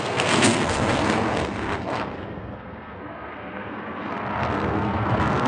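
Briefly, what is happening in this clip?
Eurofighter Typhoon's twin turbofan engines heard from the ground as the jet flies display passes.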